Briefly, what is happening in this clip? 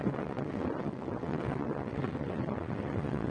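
Wind buffeting the microphone of a handlebar-mounted camera on a moving motorcycle: a loud, steady rushing noise, with the bike's running engine and road noise underneath.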